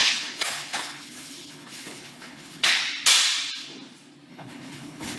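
Cutlass blades clashing in sparring, short ringing metal clashes that die away. Three come in the first second, two more about three seconds in, and a last one near the end.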